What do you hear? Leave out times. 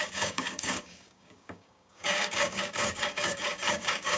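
Hacksaw cutting a fiberglass rod in about four runs of quick back-and-forth strokes with short pauses between.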